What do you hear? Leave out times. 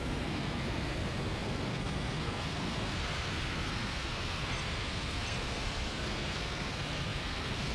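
Loud, steady rush of wind buffeting a camera microphone moving at flying speed, with no distinct engine whine standing out.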